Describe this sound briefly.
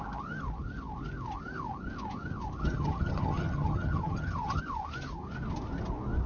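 Police cruiser's siren heard from inside the pursuing car.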